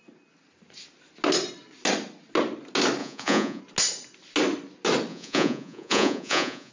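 Swords striking round wooden shields in a stage fight: about a dozen sharp knocks, roughly two a second, each with a short hollow ring.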